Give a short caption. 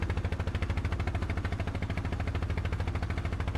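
A wooden fishing boat's engine running steadily under way, with a loud fast pulsing beat and water rushing along the hull.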